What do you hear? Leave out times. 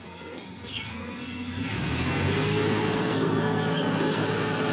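Massey Ferguson tractor's diesel engine pulling a heavily loaded soil trolley.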